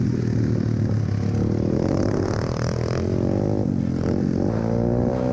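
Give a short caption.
Pit bike engines, single-cylinder four-strokes, running on board while riding a bumpy dirt track, revving up and down with throttle and gear changes.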